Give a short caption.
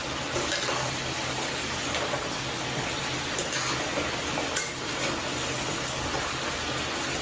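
Chicken curry with potatoes and carrots sizzling in a pan while it is stirred.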